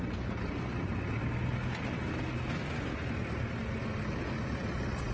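Diesel engine of a JCB backhoe loader running steadily, with a low hum under a dense wash of noise.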